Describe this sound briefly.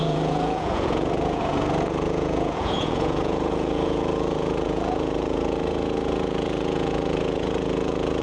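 A racing go-kart's small petrol engine heard from the driver's seat, running hard on the throttle.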